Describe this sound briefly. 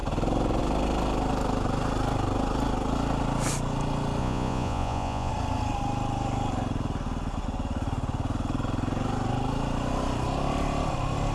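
Yamaha WR250R's 250 cc single-cylinder four-stroke engine running under way on a dirt road, its note rising and falling with the throttle.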